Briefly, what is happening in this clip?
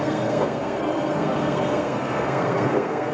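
Axelson 14x30 engine lathe running steadily under power.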